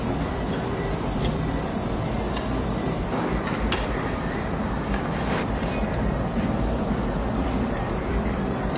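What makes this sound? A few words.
frying pan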